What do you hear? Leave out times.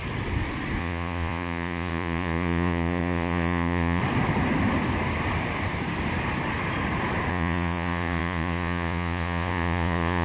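Steady outdoor background rush, like distant traffic, swelling slowly and easing off, with a few faint bird chirps above it.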